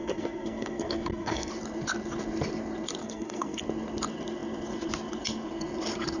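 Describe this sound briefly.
Close-miked biting and chewing of dry clay pot pieces.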